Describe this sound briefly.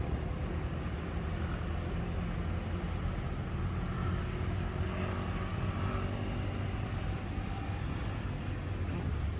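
Road traffic passing close by: motorcycles and cars going past over a steady low rumble.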